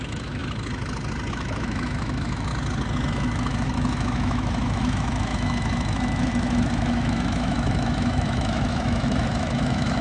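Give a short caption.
Class 37 diesel-electric locomotive with its English Electric V12 engine running as it approaches and passes hauling a train of coaches.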